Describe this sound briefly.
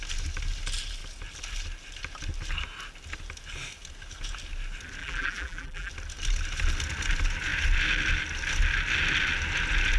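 Downhill mountain bike descending a rough, rocky trail, heard from a helmet camera: wind rumbles on the microphone, with frequent jolts and knocks from the bike over rocks and a high buzz that swells and fades.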